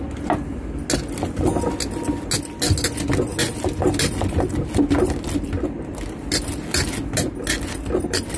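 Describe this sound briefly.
Hands shaping a hot mudde (cooked flour dough ball) on a steel plate: an irregular run of light pats, taps and metallic clinks.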